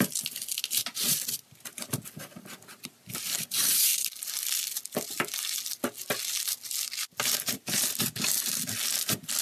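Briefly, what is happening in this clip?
Red glitter slime being pressed and kneaded into clear plastic beads: a dense, continuous crunching and crackling of the beads popping in the slime, with brief pauses between squeezes.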